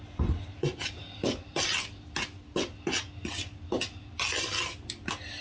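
A metal spoon mixing salt into flour in a plastic mixing bowl: irregular light taps and clicks of the spoon against the bowl, with a dull knock about half a second in and a short scraping rustle a little past the middle.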